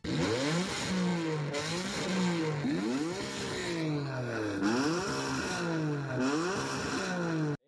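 A car engine revving again and again, its pitch climbing sharply and then easing back down each time, cut off abruptly shortly before the end.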